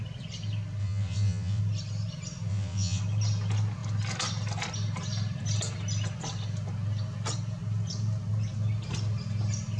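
Small birds chirping in quick, short notes, with a few sharp clicks about four, five and a half and seven seconds in. Under them a steady low hum pulses about twice a second.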